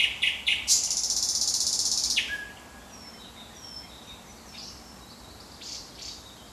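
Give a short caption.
Thrush nightingale singing.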